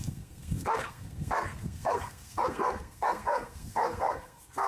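Dog barking repeatedly at a bite-sleeve helper during protection-work agitation: short sharp barks, often in quick pairs, starting about a second in and coming about every half second.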